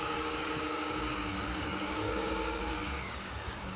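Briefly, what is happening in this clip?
Heavy truck engine sound revving up and down, with a whine that rises and falls in pitch, over a steady low rumble.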